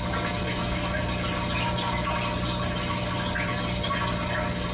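Aquarium filter running: water trickling and dripping into the tank over a steady low hum.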